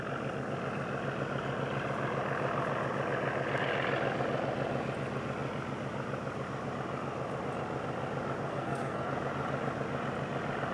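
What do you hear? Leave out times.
Two Class 37 diesel-electric locomotives, each with an English Electric V12 diesel engine, working hard under power as they approach: a steady deep engine drone that grows gradually louder.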